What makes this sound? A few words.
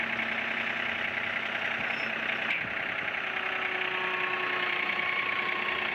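tractor engine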